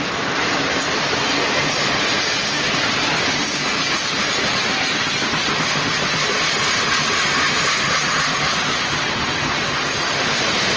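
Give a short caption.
Freight train cars rolling past close by: steady wheel-on-rail noise and clatter.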